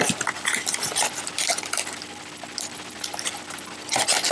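Hands handling an opened cardboard trading-card box and the card packs inside it: light rustling and scattered soft clicks, with a few sharper clicks of the cardboard near the end.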